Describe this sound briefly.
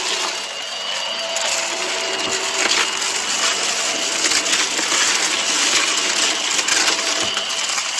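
Hart vacuum running with a steady motor whine while sucking up shredded cardboard and colourful scraps from carpet: a constant crunching and rattling of debris through the head, picked up by a microphone mounted on the vacuum.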